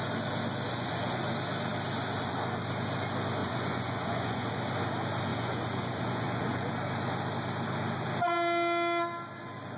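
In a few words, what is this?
horn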